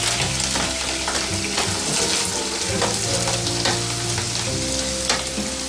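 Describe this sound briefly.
Green chillies and chopped onions sizzling in hot oil with mustard seeds and cumin in a non-stick kadai, stirred with a spoon.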